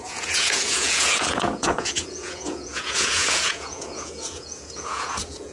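Paper rustling as a printed exam booklet's page is handled and turned, in two bursts about a second long, the second ending abruptly.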